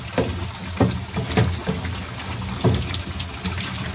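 Wooden spatula stirring chicken pieces through a thick, simmering soy-sauce gravy in a stone-coated wok: several short scrapes and knocks against the pan over a steady bubbling sizzle, with a low hum underneath.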